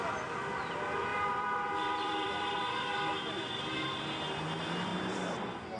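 Car horns in street traffic, sounding in long, overlapping held blasts over the noise of traffic, with a higher-pitched horn joining about one and a half seconds in.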